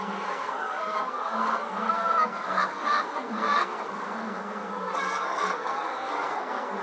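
A large flock of laying hens clucking and calling all at once in a continuous din, with a few louder calls standing out about two to three seconds in.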